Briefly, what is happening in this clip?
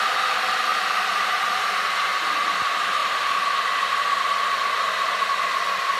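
16-inch DeWalt radial arm saw coasting down with its blade spinning free: a loud whine that falls slowly and steadily in pitch as the motor and blade lose speed.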